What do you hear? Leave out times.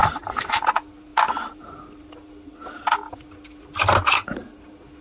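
Irregular metallic clicks and clinks of small steel parts and hand tools being handled: the lock of an antique percussion pocket pistol worked with locking pliers. The clicks come singly and in short clusters, over a faint steady hum.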